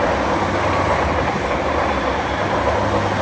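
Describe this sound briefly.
A six-car train of two coupled NI Railways Class 3000 diesel multiple units accelerating past.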